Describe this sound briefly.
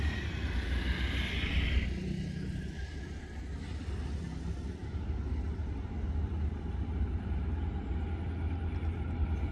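State Railway of Thailand GE diesel-electric locomotive and its train running through a station: a steady low engine and rail rumble that grows louder as the train comes closer.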